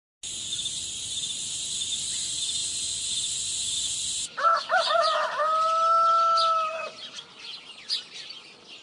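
A rooster crowing about four and a half seconds in: a few short rising notes, then one long held note, followed by faint bird chirps. Before it, a steady high hiss with a fast pulsing starts about half a second in and cuts off just before the crow.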